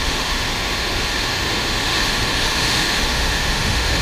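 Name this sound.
ocean waves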